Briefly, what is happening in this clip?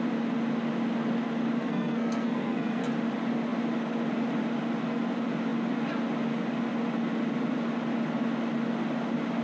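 Steady mechanical hum of shop equipment.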